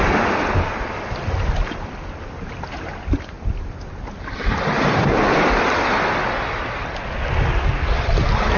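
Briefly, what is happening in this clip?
Sea waves washing in.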